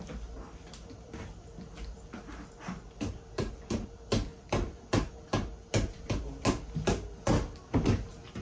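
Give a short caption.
Punches landing on a FITVEN freestanding reflex punching ball, mounted on a springy pole.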